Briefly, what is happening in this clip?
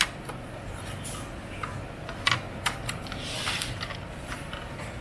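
About a dozen irregular light clicks and taps of hard objects being handled, spaced unevenly, over a steady low hum.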